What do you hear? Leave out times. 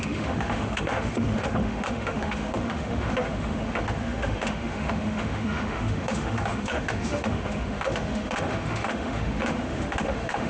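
A vehicle's engine running steadily under load, heard from inside the cab as it crawls up a steep, rough dirt track. Frequent short clicks and knocks, typical of the body rattling over the bumpy ground, sound throughout.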